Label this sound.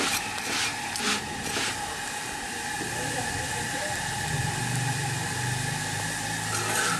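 spatula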